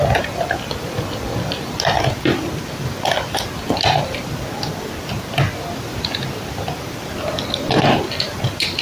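Small screwdriver driving the screws into the plastic back shell of a DualShock 4 controller: faint, scattered clicks and ticks of the tool and the handled plastic, with one louder knock about seven and a half seconds in.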